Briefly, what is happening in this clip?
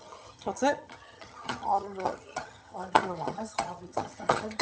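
Wooden spoon knocking and scraping against a frying pan as thick, crumbly semolina halva is stirred, in a scatter of sharp taps. Voices talk quietly alongside.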